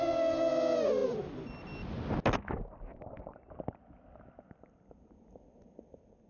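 Onboard audio of an FPV racing quadcopter's four brushless motors (Emax 2205-2600kv, 5-inch props) whining at a steady high pitch. The pitch sags and dies away as the quad is disarmed and drops. About two seconds in there is a sharp splash as it hits the creek, then muffled underwater gurgles and clicks that fade.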